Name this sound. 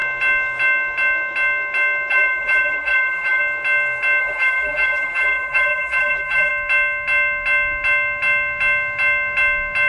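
crossing bell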